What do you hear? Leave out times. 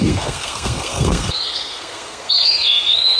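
Creek water running over rocks.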